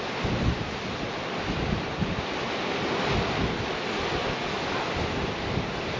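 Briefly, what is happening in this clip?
Sea surf washing steadily against the shore, with wind buffeting the microphone.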